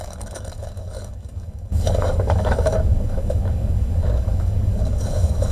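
Plastic zip bags of diamond painting drills rustling and crinkling as they are handled and gathered up. About one and a half seconds in, a steady low hum gets louder and stays.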